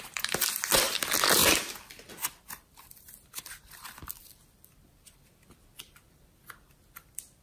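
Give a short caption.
Thin plastic wrappers and piping bags crinkling and being torn open by hand, in several spells of crackling with quiet gaps between.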